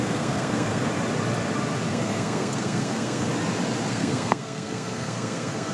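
Steady rush of an automatic car wash's water spray hitting the car, heard from inside the cabin. A sharp click comes about four and a half seconds in, after which the rush is slightly quieter.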